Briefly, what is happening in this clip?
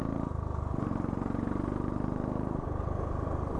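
Royal Enfield single-cylinder motorcycle engine and exhaust running under way, heard from the saddle, its note rising and falling and dipping briefly several times. The rider says this exhaust is loud and misfires a lot.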